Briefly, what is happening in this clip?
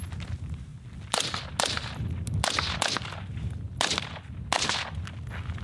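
Short-barrelled AR-15-style rifle (Type A 12.5-inch Contractor) firing about fifteen single shots in irregular pairs and singles as the shooter moves between targets.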